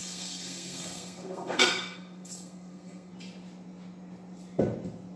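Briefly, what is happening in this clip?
Kitchen clatter as pots and dishes are handled: a brief hiss.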